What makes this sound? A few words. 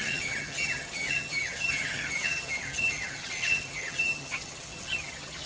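bird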